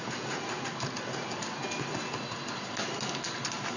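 Metal spoon packing grease-coated chicken feed down into a plastic tub: faint crunching and scraping with scattered small clicks, and one sharper click about three seconds in.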